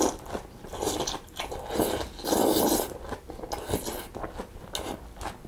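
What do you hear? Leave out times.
Close-miked eating of mulhoe, cold spicy raw-fish soup with noodles: wet chewing and crunching.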